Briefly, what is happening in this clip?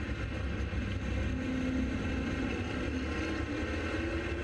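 Pro late model race car's V8 engine at racing speed.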